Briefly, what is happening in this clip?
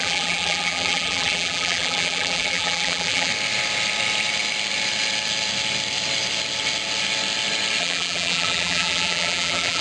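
Homemade generator rig spinning at steady speed: a continuous mechanical whir with several whining tones that drift slowly in pitch.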